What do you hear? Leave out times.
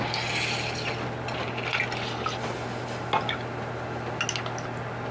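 Lemon juice streaming and dripping from a handheld citrus press into a small bowl as lemon halves are squeezed. Several sharp clicks and knocks from the press and lemon halves are spread through it, over a faint steady hum.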